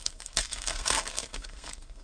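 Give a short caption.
Foil wrappers of 2017 Elite football card packs crinkling and tearing open by hand.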